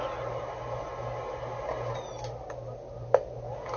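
Near-quiet room with a faint steady low hum and a single sharp click a little over three seconds in: a button press on a laptop being hard-reset.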